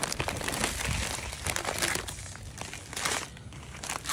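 Clear plastic bag and wrapping crinkling and rustling continuously as hands rummage through packaged items, with many sharp crackles.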